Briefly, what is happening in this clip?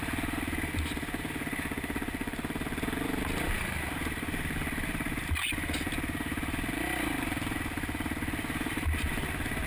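Yamaha YZ426F four-stroke single-cylinder dirt bike engine running at low revs on a slow trail ride, revving up and back down briefly a couple of times. A few short sharp knocks come through.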